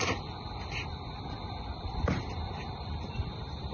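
A pitched baseball popping into a catcher's mitt: one sharp, loud smack a little over two seconds in, with a brief softer scuff just before it near the start.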